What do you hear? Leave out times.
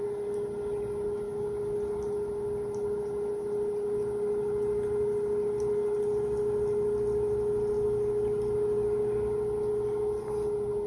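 Electric potter's wheel running at speed, a quiet steady hum at one unchanging pitch.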